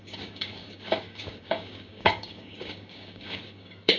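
Oiled hands gathering and pressing a soft thalipeeth dough into a ball in a steel parat, with irregular knocks and clatters against the steel plate. The sharpest knocks come a little past two seconds and again near the end.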